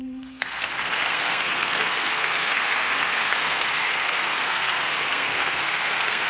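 Crowd applauding steadily, breaking in about half a second in just as a held sung note ends.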